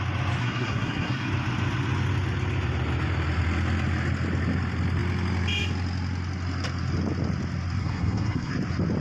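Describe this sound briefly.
Diesel engine of a pneumatic-tyred road roller running steadily with a low hum as the roller moves over freshly laid asphalt.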